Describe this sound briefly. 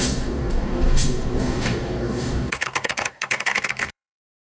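Room tone with a steady low hum and a few scattered clicks.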